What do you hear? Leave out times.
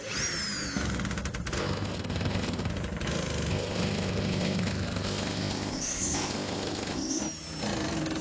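A motor running steadily with short high whines that rise and fall.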